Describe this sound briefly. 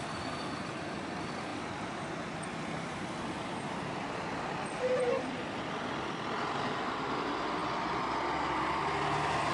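Scania K440 coach's six-cylinder diesel running as it drives past.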